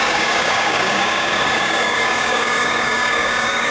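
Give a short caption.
Hydraulic pump motor of a radio-controlled scale-model CAT 5110B excavator whining.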